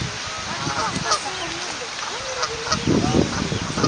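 Mute swan and her newly hatched cygnets calling softly: a run of short rising-and-falling peeps and chirps. Near the end a louder low rumble comes in.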